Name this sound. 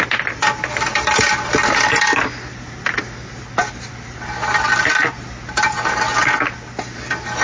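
marble run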